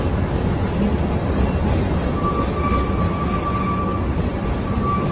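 Ikawa Line train running, heard from inside the carriage: a steady low rumble of wheels on rail. A thin, steady high whine comes in about two seconds in and fades near the end.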